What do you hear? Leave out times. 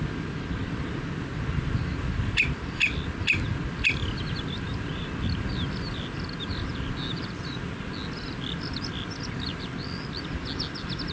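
Common redshank calling.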